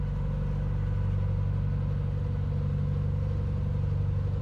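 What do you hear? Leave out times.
A narrowboat's engine running steadily at an even cruising speed.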